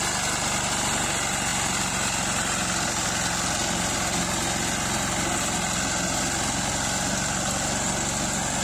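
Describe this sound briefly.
Walk-behind rice reaper's small air-cooled single-cylinder engine running steadily while the machine cuts standing rice, with a constant high hiss over the engine note.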